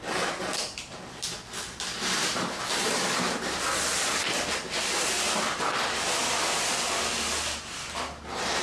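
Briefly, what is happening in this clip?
Plastic packaging and a fabric shelf cover rustling and crinkling as shoe-shelf parts are unpacked by hand, with a few light knocks of parts.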